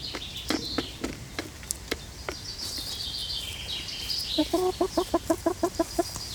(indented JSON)
{
  "title": "Laren, Nederland - Henhouse",
  "date": "2015-07-18 10:15:00",
  "description": "Chickens making little noises while eating.\nInternal mics of the Zoom H2",
  "latitude": "52.19",
  "longitude": "6.36",
  "altitude": "11",
  "timezone": "Europe/Amsterdam"
}